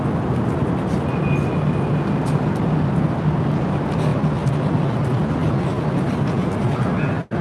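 Steady low hum of distant city traffic, cutting out for an instant near the end.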